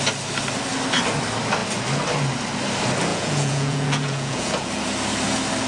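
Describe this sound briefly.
Hydraulic excavator's diesel engine running throughout, its pitch rising and falling as it works the arm under load. Now and then there are knocks and crunches of brick and timber debris being pulled down.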